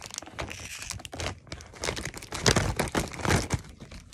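Plastic candy bags crinkling and rustling in irregular crackles as candies are taken out of them by hand.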